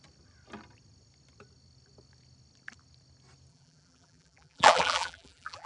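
A released largemouth bass hitting the water and kicking away: one short loud splash about four and a half seconds in. Near the end a loud, steady rush of water with a low motor hum under it begins, a boat running through spray.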